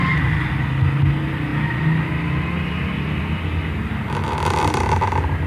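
Calligraphy pen scratching across paper for a little over a second near the end, as a letter stroke is drawn. Otherwise there is only a faint low hum.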